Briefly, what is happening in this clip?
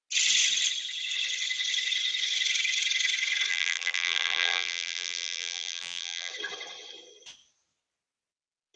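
Turning tool cutting into a spinning cherry bowl on a wood lathe, in five cuts.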